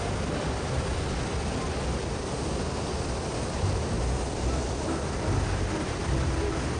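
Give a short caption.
Loud, steady rush of flowing river water.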